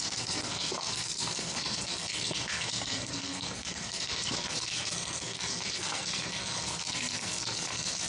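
Tilapia deep-frying in hot oil in a wok: a steady sizzle full of small pops and crackles, cutting off abruptly near the end.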